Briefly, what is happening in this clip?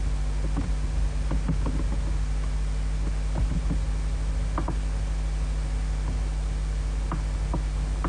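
Steady low electrical hum with scattered light clicks at irregular intervals, typical of computer mouse clicks during work on the computer.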